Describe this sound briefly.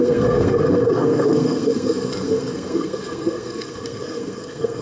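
Underwater sound picked up through a camera housing: bubbling and rushing from scuba divers' exhaled air. It comes in several long loud spells with quieter stretches between them.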